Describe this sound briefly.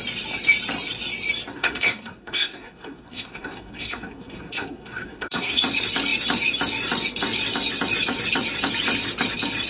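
A metal fork stirring liquid in a stainless steel saucepan, scraping and clinking quickly against the pan's sides and bottom while gelatin mix dissolves in water brought toward a boil.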